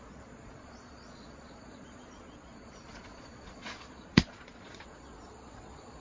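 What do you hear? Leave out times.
Steady high-pitched drone of insects such as crickets, with about fifteen sharp knocks or chopping strikes at irregular intervals.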